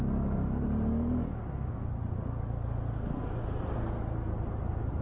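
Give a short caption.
Bajaj Pulsar F250's single-cylinder engine under way.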